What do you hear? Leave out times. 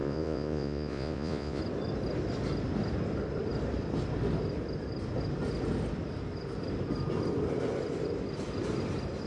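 A freight train's cars rolling past: a steady rumble of steel wheels on rail, with clanks and a few brief squeals. A faint high, steadily pulsing tone runs underneath.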